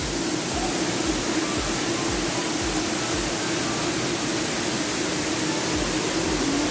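Artificial waterfall pouring down a rock face into a pool: a steady, even rush of falling water, with a faint low hum under it.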